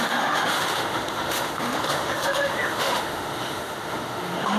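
Plastic bag of tapioca starch crinkling as the starch is poured out of it into an aluminium bowl, densest in the first second, then fainter rustling as the bag is handled and set aside. A sharp knock near the end.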